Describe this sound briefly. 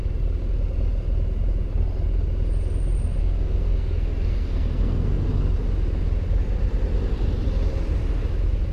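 BMW F 700 GS parallel-twin engine running at low speed in traffic, over a constant low rumble.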